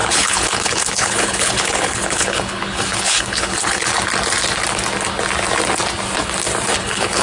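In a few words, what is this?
plastic bag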